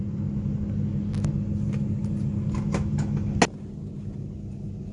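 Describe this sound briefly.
A steady low mechanical hum with a few light clicks.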